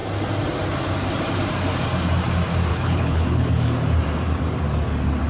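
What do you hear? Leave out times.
A motor vehicle's low engine rumble, growing louder.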